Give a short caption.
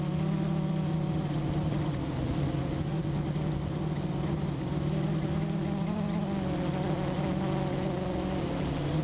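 Blade 350 QX quadcopter's motors and propellers buzzing steadily in flight, heard up close from the camera on board, the pitch wavering up and down as the throttle changes.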